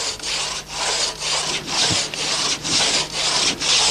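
Large crosscut saw rasping back and forth through a jarrah trunk in the felling cut, in even strokes about two to three a second.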